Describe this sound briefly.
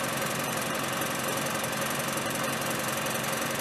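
Diesel engine idling steadily.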